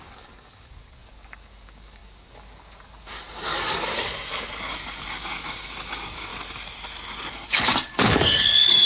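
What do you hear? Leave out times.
A single clack.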